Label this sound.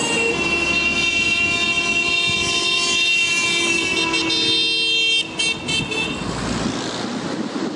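car horn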